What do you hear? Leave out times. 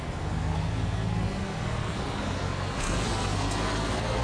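Exhaust note of a Subaru Impreza Anesis 2.0i-S's 2.0-litre flat-four (boxer) engine at the tailpipe, being free-revved with no load.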